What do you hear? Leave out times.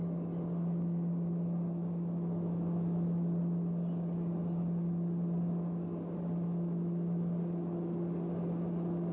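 A steady engine drone at one constant low pitch, with a fainter overtone above it and no revving or change of speed.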